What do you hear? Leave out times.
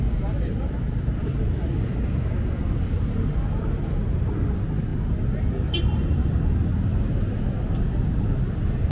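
Urban street ambience: a steady low rumble of traffic with people's voices talking in the background.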